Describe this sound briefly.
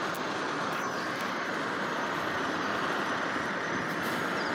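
Steady road and wind noise of a car driving at speed, heard from inside the cabin.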